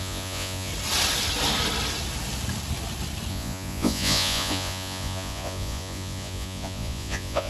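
Turmeric and fish sauce sizzling in a hot frying pan. Louder surges of sizzle come about half a second in and again about three and a half seconds in, and a few short clicks of a utensil on the pan come near the end.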